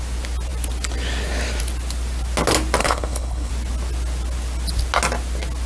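Pen writing on paper: faint scratching, then two short sharp clicks of the pen striking the page about two and a half seconds apart, over a steady low hum.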